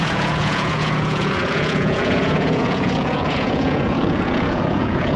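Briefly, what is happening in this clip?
Twin radial-engine propeller plane flying low past and overhead.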